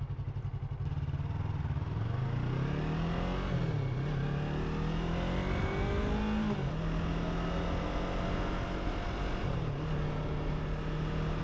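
Yamaha R3's parallel-twin engine accelerating. Its pitch climbs in steps with brief dips at the gear changes, then holds steady and drops near the end as the throttle eases. Wind rushes across the helmet-mounted microphone while the bike is moving.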